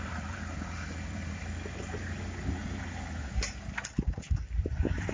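Ford Ranger pickup's engine running steadily under load as the truck climbs a steep grassy slope off-road. About three seconds in, the drone gives way to irregular knocks and thumps for a couple of seconds.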